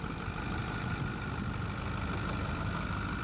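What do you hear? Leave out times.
A 2009 Ford F350 Super Duty's 6.4L V8 diesel engine idling steadily.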